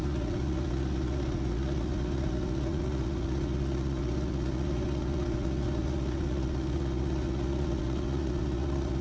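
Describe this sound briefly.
Chevrolet 305 small-block V8 on Aces EFI Killshot throttle-body injection running at a steady fast idle of about 1,900–1,950 rpm, with no change in speed. The idle is this high because the throttle blades were opened too far.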